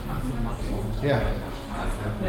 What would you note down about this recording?
atmosphere in a local telephon shop - talks and mobile sounds plus clicks on computer keyboards, soundmap nrw - social ambiences - sound in public spaces - in & outdoor nearfield recordings